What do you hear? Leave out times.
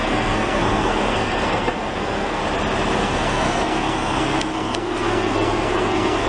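Diesel engines of a snowblower and a dump truck working together, the blower loading snow into the truck.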